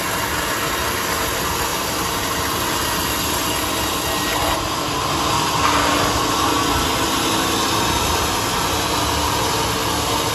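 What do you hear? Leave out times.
Band sawmill blade cutting lengthwise through a teak log, a steady sawing noise over the machine's running.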